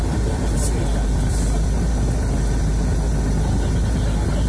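Steady low engine and traffic rumble heard from inside a car idling in stopped traffic behind a city bus. A few short, faint high hisses come in the first two seconds.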